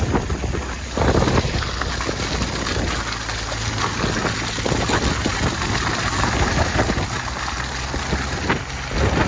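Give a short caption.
Wind buffeting an outside-mounted microphone on an SUV driving a snowy track, over the steady low drone of the vehicle and its tyres.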